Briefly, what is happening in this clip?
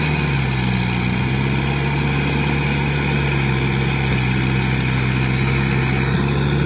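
Kubota M6040SU tractor's diesel engine running under load while it pulls an implement through a flooded rice paddy.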